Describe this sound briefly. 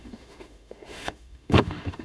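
A cardboard shipping box being opened by hand and its contents handled: irregular rustling and scraping of cardboard and packaging, with a few sharp knocks.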